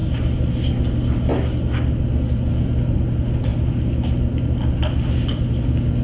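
Steady low room hum with about ten faint, irregularly spaced clicks from operating a computer.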